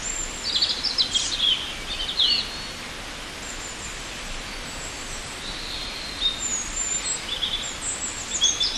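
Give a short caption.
Small birds chirping and twittering, short high calls coming one after another over a faint steady hiss.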